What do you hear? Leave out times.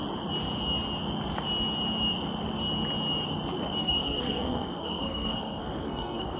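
Tropical forest insect chorus: a steady, high-pitched, pulsing drone at two pitches, over a low rumble.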